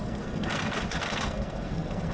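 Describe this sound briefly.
Gerstlauer roller coaster's chain lift hauling the train up a 16-metre lift hill: a steady low mechanical rumble with clattering. Several louder stretches of noise come through.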